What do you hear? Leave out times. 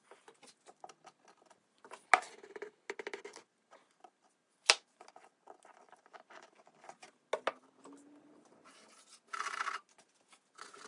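Hand tools knocking and tapping on a veneered wooden tabletop while glued veneer patches are worked down with a hammer: scattered sharp knocks.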